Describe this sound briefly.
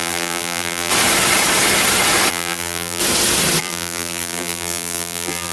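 Tsugami SS20 Swiss-type CNC lathe running a machining cycle, a steady machine hum under the hiss and splash of flood coolant spraying over the tooling.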